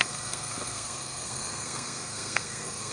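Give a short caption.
A faint, steady buzzing hum with a few faint clicks.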